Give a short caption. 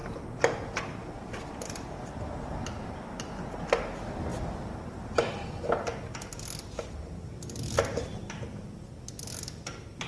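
Hand ratchet clicking in short runs, with scattered metallic clinks of tools and bolts, as the intake manifold bolts are run down and tightened.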